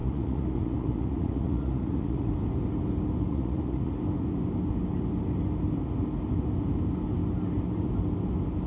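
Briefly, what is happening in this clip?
Steady cabin noise inside an Airbus A320 in flight: the even rush of air and the engines.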